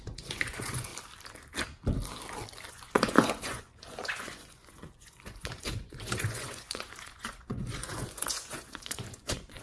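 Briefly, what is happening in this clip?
Hands squeezing, kneading and stretching glossy slime full of foam beads: a continuous run of irregular crackles and pops.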